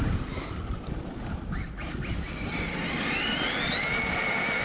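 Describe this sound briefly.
Radio-controlled truck's brushless electric motor whining as it drives over dirt.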